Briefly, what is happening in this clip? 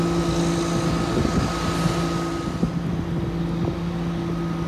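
A steady motor hum on one unchanging pitch, with gusts of wind buffeting the microphone.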